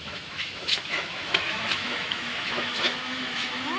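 Light, scattered clicks and rustles of hands working potting compost around a coconut bonsai in its pot, with a faint steady hum that comes in about two-thirds of the way through.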